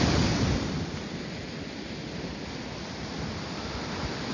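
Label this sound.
ocean waves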